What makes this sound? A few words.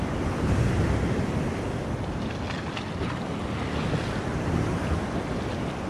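sea waves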